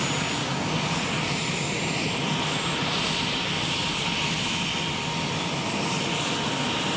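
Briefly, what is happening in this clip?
NH90 helicopter's twin turboshaft engines running on the ground as the rotors spin up, with a steady high turbine whine.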